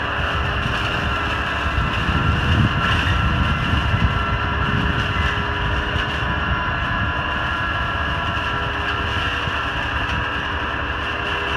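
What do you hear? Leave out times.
Valtra N111 tractor's diesel engine running steadily under working load while the hydraulically driven flail head of a tractor-mounted Spearhead hedge-cutter spins and cuts a hedge. It is a continuous mechanical drone with a constant whine over it, and the low rumble swells a few times.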